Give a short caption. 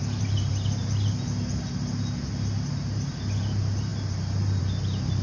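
Rural outdoor ambience: a steady high-pitched insect drone with scattered short bird chirps.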